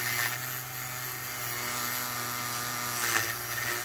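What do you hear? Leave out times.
Handheld rotary tool spinning a small wire brush wheel against a diecast zinc-alloy toy car base plate, cleaning the bare metal.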